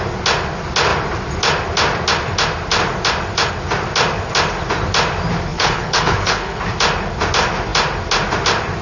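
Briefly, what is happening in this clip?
Steady high-pitched insect chorus.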